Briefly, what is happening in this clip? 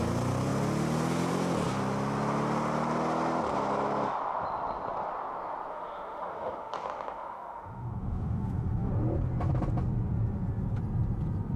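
Audi RS6's twin-turbo V8 heard from inside the cabin, accelerating hard through the gears, its pitch climbing and dropping back at each shift.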